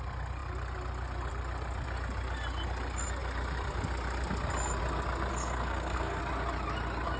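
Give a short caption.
International TD-6 crawler tractor's diesel engine running steadily as it pulls a trailing plough.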